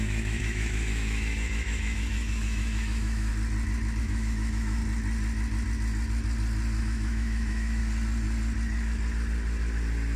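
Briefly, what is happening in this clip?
Kawasaki Z750R's inline-four engine started from cold.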